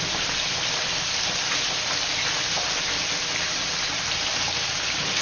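Whole chicken deep-frying in hot oil, a steady sizzle.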